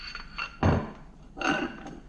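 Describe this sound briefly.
Steel gears and synchronizer assembly of a Toyota W52 five-speed manual transmission clinking and clanking as they are worked off the output shaft, with the shaft and the bearing puller's threaded rods knocking together. Irregular metallic clinks and short rattles with a ringing edge, a few sharper knocks.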